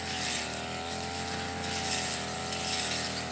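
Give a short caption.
Backpack petrol brush cutter engine running at high revs as its blade cuts through tall grass. Its pitch dips and recovers slightly now and then.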